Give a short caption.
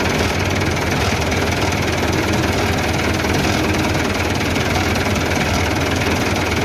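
An engine idling steadily, with a heavy low hum and no change in speed.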